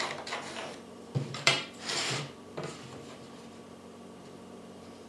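Pencil scratching lines along a steel ruler on a plywood board, with the metal ruler sliding and clicking on the wood: several short scratchy strokes and a sharp click about one and a half seconds in.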